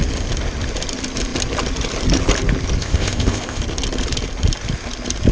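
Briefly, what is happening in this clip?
Mountain bike rolling fast down a loose dirt trail: tyres crunching over dirt and small stones, with clicks and rattles from the bike, and wind buffeting the microphone.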